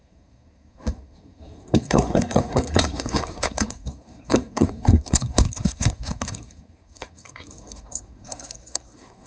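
Handling noise from a plush toy being bounced and shuffled about: a fast run of sharp taps and rustles starting about a second in, thinning out to fainter ones near the end as the toy brushes against the recording phone.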